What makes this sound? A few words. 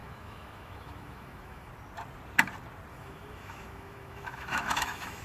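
toy truck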